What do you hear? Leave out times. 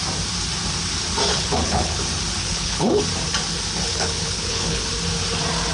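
Mixed vegetables sizzling in a skillet on a gas burner, a steady frying hiss. A few light clicks and scrapes come from a spoon and can as cream of chicken is scooped in.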